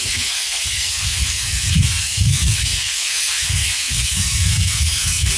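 Steady hiss with irregular low rumbling gusts of wind buffeting the microphone.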